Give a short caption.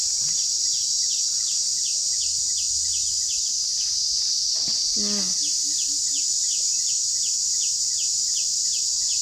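Steady high-pitched drone of insects, with scattered short bird chirps over it.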